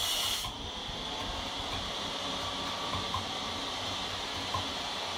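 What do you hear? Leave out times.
Marble being worked by hand with a metal tool.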